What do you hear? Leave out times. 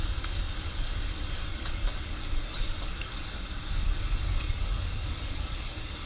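A forge running with its air blast: a steady low rumble with a hiss above it. A few faint clicks come through now and then.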